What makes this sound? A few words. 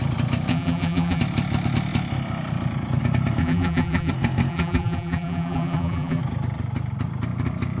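motorcycle engine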